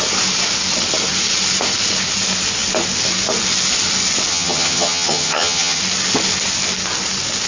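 Dried shrimp and spice paste sizzling in oil in a wok, stirred with a wooden spatula that scrapes and knocks against the pan now and then, the sharpest knock about five and a half seconds in.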